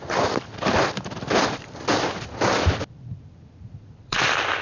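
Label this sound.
rifle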